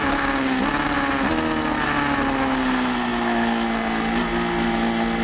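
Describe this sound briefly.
Motorcycle engine under way, its pitch rising and falling as the rider works the throttle and gears through corners.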